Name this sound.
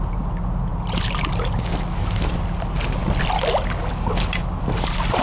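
fish splashing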